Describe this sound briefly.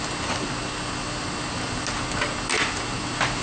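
Scattered clicks and short rustles of hands working cables and a plastic tie wrap against a computer case panel.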